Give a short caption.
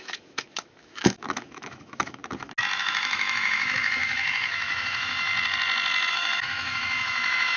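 Clicks and taps of small plastic parts being handled and snapped together.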